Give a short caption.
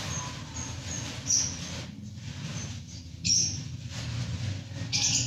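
Budgerigars chirping: soft high chirps.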